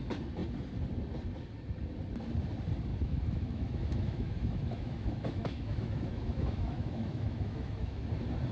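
Express passenger train running at speed: a steady low rumble of wheels on the rails, with scattered clicks as the wheels run over the track.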